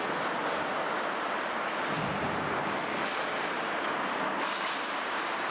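Steady, loud ambient noise of an indoor ice rink during a hockey game: a constant, even wash of sound with no clear single event.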